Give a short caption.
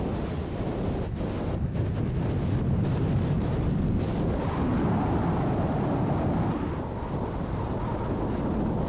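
Steady wind rushing and buffeting on the microphone of a camera mounted on a hang glider's wing as it glides low in flight.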